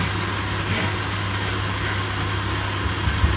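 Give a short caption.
Hotpoint NSWR843C front-loading washing machine on its final rinse: the drum turns wet laundry through the rinse water, with steady sloshing and irregular splashes and soft thuds of falling clothes over a constant low hum.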